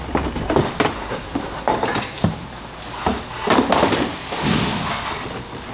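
Plastic car body parts, a bumper cover and curved liner pieces, being pulled out of cardboard boxes and handled: an irregular string of knocks, scrapes and cardboard rustles, loudest about three and a half seconds in.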